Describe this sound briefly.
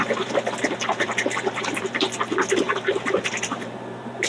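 Capped plastic bottle of pH 9.18 buffer solution shaken by hand, the liquid sloshing and the bottle rattling in quick irregular bursts, mixing the buffer into the water.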